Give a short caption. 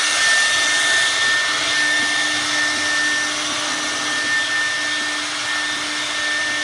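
CNC router spindle running with a steady high whine while its bit carves a wooden log turning on the rotary axis. The cutting noise swells and eases as the bit works.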